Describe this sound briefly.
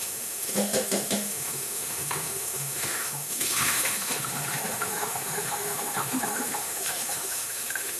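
Kitchen tap running into a stainless steel sink while a glass jar is scrubbed and rinsed under the stream.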